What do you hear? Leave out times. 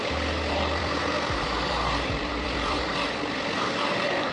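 Handheld hair dryer running steadily, a continuous blowing hiss as it dries curly hair at the roots.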